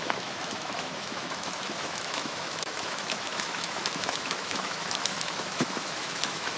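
Steady rush of water with many scattered small drips and splashes.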